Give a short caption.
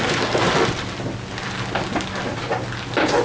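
Bubble wrap rustling and crinkling as it is handled, with a few short, sharp crackles.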